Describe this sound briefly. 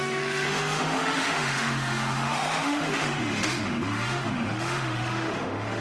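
Mega truck engine revving hard under racing load.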